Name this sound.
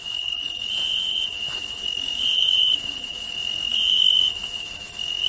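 crickets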